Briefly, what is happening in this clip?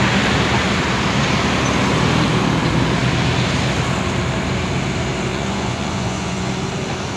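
Caterpillar 320D hydraulic excavator's six-cylinder diesel engine running steadily while the machine swings and loads spoil into a dump truck.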